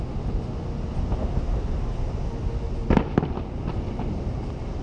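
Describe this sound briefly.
Japanese aerial fireworks shells bursting in a continuous display: sharp booms at irregular intervals.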